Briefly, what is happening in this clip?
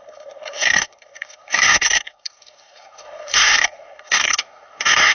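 Cordless drill boring a series of short holes into an oak plywood top.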